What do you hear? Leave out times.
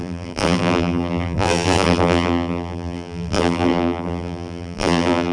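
Heavy hammer blows on the hull planking of a traditionally pegged wooden boat.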